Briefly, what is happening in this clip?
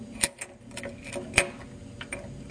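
Lego plastic parts clicking and clacking irregularly as the hand-worked cart tipper arm on a Lego model garbage truck is moved and adjusted.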